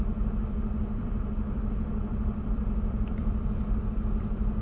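Steady low mechanical hum with a constant tone and an underlying rumble, unchanging, with a few faint ticks.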